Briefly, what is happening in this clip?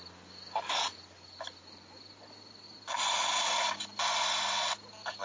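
Bursts of hissing radio static from a small handheld speaker, cutting in and out abruptly.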